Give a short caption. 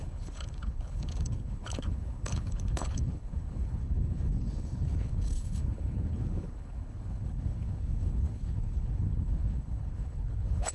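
Wind buffeting the microphone in a steady low rumble.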